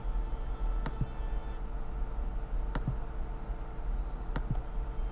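Three sharp computer-mouse clicks, spaced a second and a half to two seconds apart, over a steady low electrical hum.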